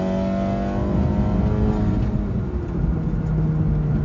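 Turbocharged 2.0-litre four-cylinder engine of a tuned Honda Accord 2.0T with a custom exhaust, heard from inside the cabin at full throttle near the end of a drag run. Its note rises slowly in pitch, then gives way to a lower, steadier drone about three seconds in as the car comes off the power.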